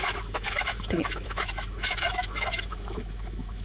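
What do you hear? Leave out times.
Two dachshunds eating from stainless steel bowls on a tiled floor.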